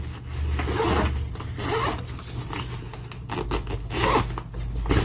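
Zipper on a thin foldable backpack being pulled along in several short runs.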